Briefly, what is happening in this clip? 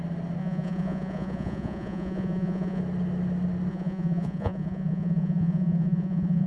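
Engine of a small switcher locomotive running steadily, a constant low hum.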